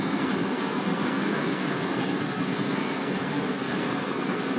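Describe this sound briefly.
Steam-hauled excursion train's passenger cars rolling past on the track.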